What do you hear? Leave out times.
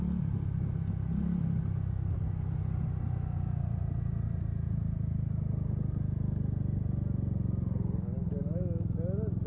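Engine of a 2007 Kymco 250cc single-cylinder four-stroke scooter running under way.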